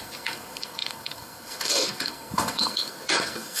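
Light, irregular clicks and crackles of a thin plastic water bottle being handled, with a short swish about halfway through.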